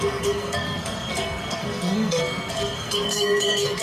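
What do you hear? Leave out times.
Several cowbells on grazing cows clanking and ringing irregularly, with overlapping strikes at different pitches.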